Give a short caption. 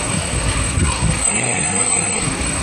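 Medium-duty diesel box trucks pulling away one after another, their engines running with a steady low rumble.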